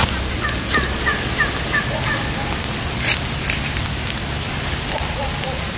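A flock of wild turkeys calling faintly: a quick run of short calls, then a few fainter calls later, with several sharp clicks and rustles in between.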